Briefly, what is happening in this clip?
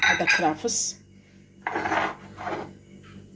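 Chickpeas poured into a stainless steel pot.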